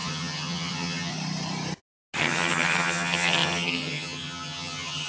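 Steady low hum of a vehicle engine over a constant rushing noise. The sound drops out completely for a moment about two seconds in, then comes back with a brief louder hiss.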